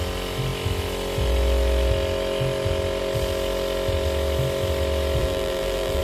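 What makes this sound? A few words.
motor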